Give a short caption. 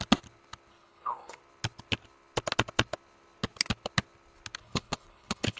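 Computer keyboard keys clicking as commands are typed, in irregular bursts of quick keystrokes with short pauses between.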